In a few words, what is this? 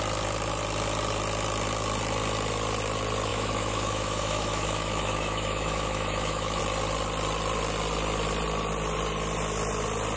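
tractor engine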